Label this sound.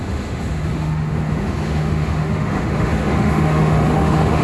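diesel train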